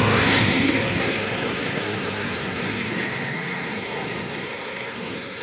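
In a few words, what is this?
motor vehicle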